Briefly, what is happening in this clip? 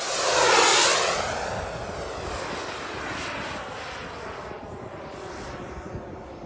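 Radio-controlled F-22 Raptor model jet's single JetsMunt 250 turbine engine passing close overhead.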